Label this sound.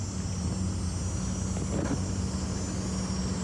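pickup truck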